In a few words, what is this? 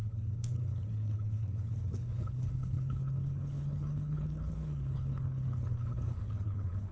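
car engine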